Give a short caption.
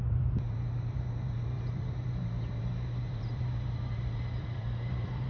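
Steady low electrical hum from a JR 701 series electric train close by, with irregular wind rumble on the microphone.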